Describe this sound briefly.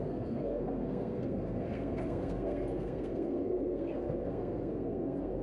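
A tram pulling away from a stop and running along its track.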